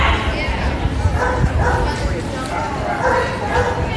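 A dog barking in short, sharp yips, the sharpest right at the start.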